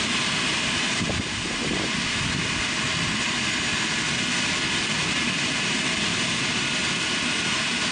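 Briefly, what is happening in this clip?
Eurocopter EC135 twin-turbine helicopter running on the ground with its rotors turning before lift-off: a steady turbine whine over rotor noise.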